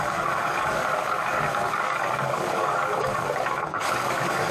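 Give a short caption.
Motorized drain-cleaning machine running in three long stretches with short stops between them, as its cable works into a blocked drain pipe.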